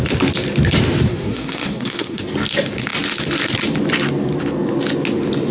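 Plastic biscuit-pack wrapper being torn open and crinkled: a dense run of sharp crackles over the first three seconds or so, then fainter rustling.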